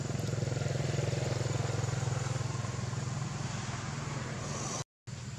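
An engine running with a steady low hum, a little louder in the first couple of seconds. The sound drops out completely for a moment about five seconds in.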